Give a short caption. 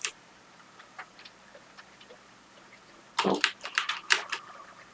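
Typing on a computer keyboard.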